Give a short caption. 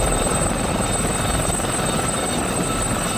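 Aérospatiale Gazelle helicopter, the Blue Thunder machine, running with rotor noise under a steady high turbine whine.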